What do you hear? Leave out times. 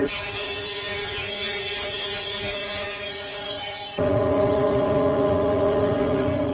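Metabo planer-thicknesser running and feeding a mahogany board through, its cutterblock taking a light cut with a loud hiss over the steady motor hum.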